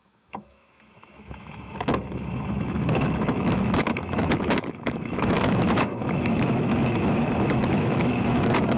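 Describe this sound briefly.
Wind buffeting the microphone of a bicycle-mounted camera, mixed with road rumble from the ride.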